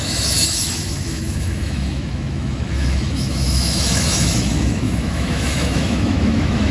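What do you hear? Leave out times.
Union Pacific double-stack intermodal freight train rolling past: a loud, steady rumble of steel wheels on rail that swells and eases as the well cars go by, with a few brief high wheel squeals.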